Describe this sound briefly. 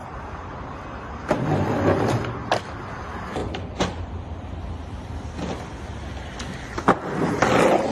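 Skateboard wheels rolling on rough ground, with repeated sharp clacks and slaps of the board being popped and landed.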